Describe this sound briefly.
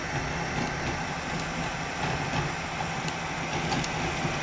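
FDM 3D printer at work: a steady whirring hum from its fans and stepper motors, with several held tones and scattered faint clicks as the print head moves.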